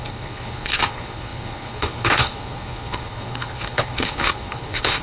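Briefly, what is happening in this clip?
Scattered light clicks and taps of a soldering iron tip and tweezers against a circuit board and its flash chip as the chip is worked loose and lifted off.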